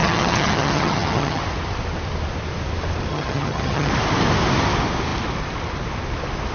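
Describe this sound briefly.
Ocean surf breaking on a beach.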